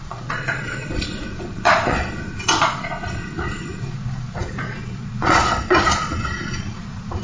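Spatula scraping and knocking against a nonstick frying pan as fried dhoka pieces are moved and lifted out of the oil: several faint, separate scrapes and clicks, spaced irregularly, over a low steady hum.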